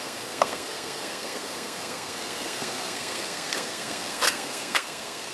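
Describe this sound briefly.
Steady rushing of flowing water, with a few short, sharp clicks and knocks scattered through it.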